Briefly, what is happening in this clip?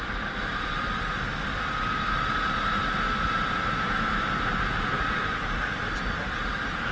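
Steady wind rush on a helmet-mounted action camera's microphone during a tandem paraglider flight.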